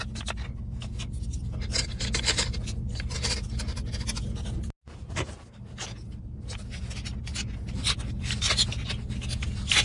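A hex driver tightening small screws into a metal axle and diff casing: a dense run of small irregular clicks and scrapes as the bit turns in the screw heads.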